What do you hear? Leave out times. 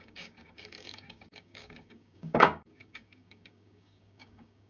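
Irregular small clicks, taps and scrapes of hand work on a bench grinder's metal switch housing: a screwdriver on the terminal screws and wires being loosened.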